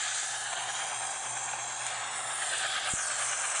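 A steady, even hiss of recording noise, with a brief low click about three seconds in.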